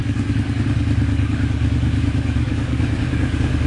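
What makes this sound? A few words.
motorcycle engine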